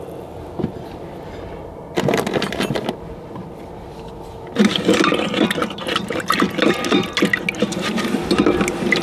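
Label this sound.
pot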